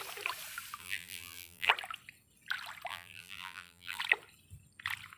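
Hands working in the muddy water of a flooded rice paddy while pulling weeds: faint, irregular small splashes and sloshes of water.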